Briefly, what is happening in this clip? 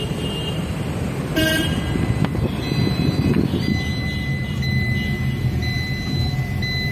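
Car engine and road rumble heard from inside a slowly moving car.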